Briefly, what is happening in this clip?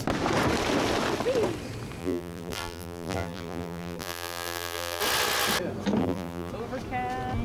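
Compressed-air blowgun blowing rock dust out of a drilled blast hole in a boulder, in two long hissing blasts.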